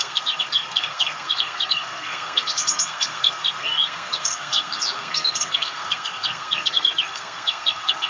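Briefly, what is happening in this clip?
Javan white-eye (pleci) calling.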